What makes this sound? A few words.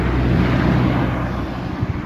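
vehicle engine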